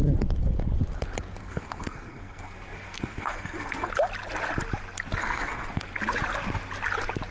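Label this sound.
water splashing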